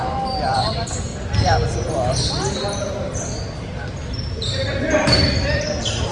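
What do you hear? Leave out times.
Volleyball rally in a gymnasium: the ball being struck and hitting the hardwood floor in sharp, echoing thuds at irregular intervals, with players' and spectators' voices throughout.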